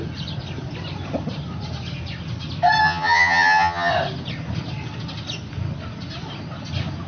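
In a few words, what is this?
rooster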